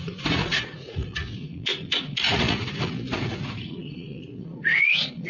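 White-rumped shama of the pied 'blorok' strain calling: short harsh rasps in the first half, then two or three quick rising whistles about four and a half seconds in. A low steady hum runs underneath.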